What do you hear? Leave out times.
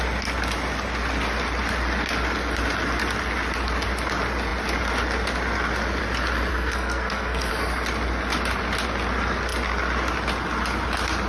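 Model electric train rolling along its track: a steady running noise with frequent light, irregular clicks from the cars' wheels on the rails.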